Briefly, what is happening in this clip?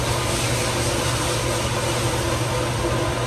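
Over-the-range microwave's vent fan running: a steady whoosh of air with a low hum.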